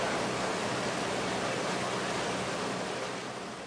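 Steady rush of water churning in a fast boat's wake, with wind and a low, even engine drone beneath it. The sound fades out near the end.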